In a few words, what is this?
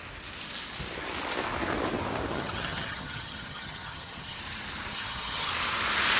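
wind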